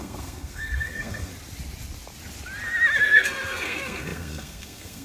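Horse whinnying: a short quavering call about a second in, then a louder, longer whinny with a shaking pitch about three seconds in.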